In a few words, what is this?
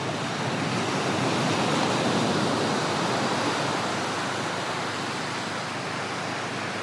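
ocean waves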